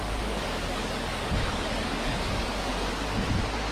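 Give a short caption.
Momoo Falls, a waterfall plunging onto rocks, heard close up: a loud, steady rush of falling and splashing water, with occasional low thumps.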